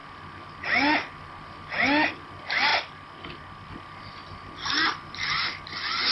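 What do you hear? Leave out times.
Small electric gear motors of a joystick-driven hobby robot arm whining as it is moved in jogs.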